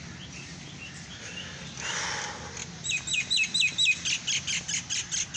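Common myna calling: a loud, quick run of repeated sharp hooked notes, about six a second, starting about two and a half seconds in. Fainter chirps from other birds come before it.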